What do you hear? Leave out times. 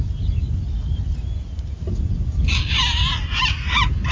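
Steady low rumble of an outdoor recording.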